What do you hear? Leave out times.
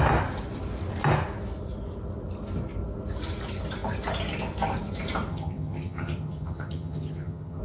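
Sharp knocks of kitchen ware striking a hard counter with nothing under it.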